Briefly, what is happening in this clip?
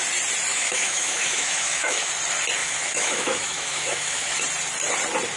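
Vegetables sizzling steadily in hot oil in a metal pan.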